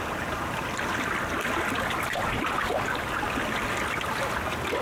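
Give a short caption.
Water lapping and trickling, with many small irregular splashes over a steady wash.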